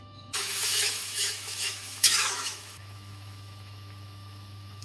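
Metal ladle stirring in a pot of boiling lentils, the liquid bubbling, with a sharp clink of ladle against the pot a little over two seconds in. A steady low hum runs underneath.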